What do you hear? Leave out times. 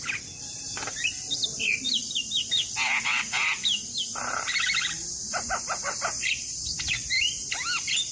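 Male Javan myna singing a varied, fast string of whistles, chirps and harsh chattering notes, with quick rattling runs in between.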